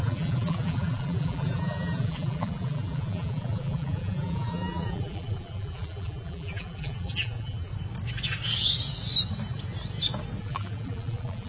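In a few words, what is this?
animal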